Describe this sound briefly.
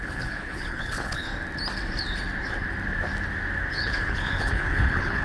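Outdoor ambience: a steady high-pitched drone, with short bird chirps scattered through it and a low rumble underneath.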